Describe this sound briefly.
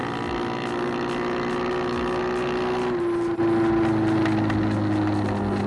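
TVS Jupiter scooter's single-cylinder four-stroke engine running through a custom exhaust while riding, a steady exhaust note.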